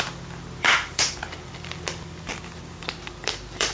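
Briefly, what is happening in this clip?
Clear plastic Blu-ray Amaray case being handled and opened: a scatter of sharp plastic clicks and snaps.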